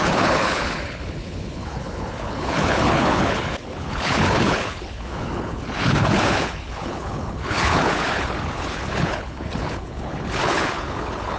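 Waves washing on the shore, with wind on the microphone: a noisy hiss that swells and fades every second or two.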